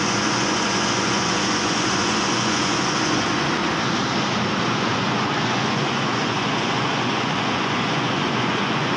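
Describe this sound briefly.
Perkins 2500-series diesel engine of a 400 kVA generator set running steadily at constant speed. It makes a continuous mechanical din with a steady low hum.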